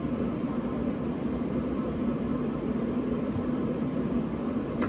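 Steady whooshing hum with a constant low tone, and one short sharp click about four and a half seconds in.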